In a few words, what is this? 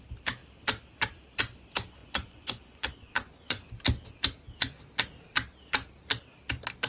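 slime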